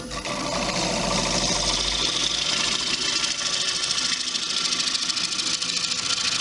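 Turning gouge cutting the inside of a wet cherry-wood bowl blank spinning on a wood lathe: a continuous, rapid chattering cut that grows louder about half a second in, with a steady hum underneath.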